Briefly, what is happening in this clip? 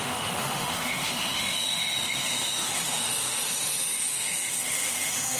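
CN double-stack container train's well cars rolling past: a steady rumble of steel wheels on rail, with high-pitched wheel squeal that comes and goes several times.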